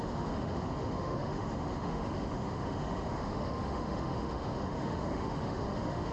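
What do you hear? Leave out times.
Loud, steady rush of wind over the microphone of a rigid-wing hang glider in flight.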